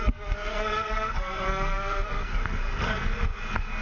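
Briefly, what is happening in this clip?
80cc two-stroke shifter kart engine at full racing effort, heard from on board: its pitch climbs again and again, each climb cut off by a sudden drop as it shifts gear.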